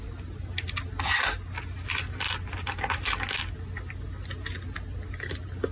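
Hard plastic pieces of a cat's treat puzzle board clicking and clattering as a cat works its sliders and flip lids: a quick run of clicks starting about a second in, loudest at the start, then two faint ticks near the end.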